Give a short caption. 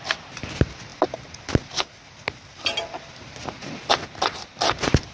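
Kitchen knife slicing red onion on a plastic cutting board.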